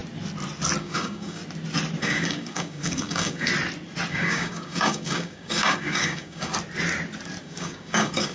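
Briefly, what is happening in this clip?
Steel spoon scraping and clinking against a bowl while stirring ground biscuit crumbs and milk into a thick batter, with sharp clicks scattered irregularly.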